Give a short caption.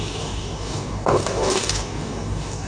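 Washed rice and its water tipped from a bowl into a pot of hot salted water.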